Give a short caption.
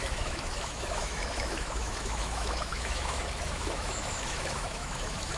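Marsh ambience: a steady trickle of shallow water, with faint high bird chirps now and then.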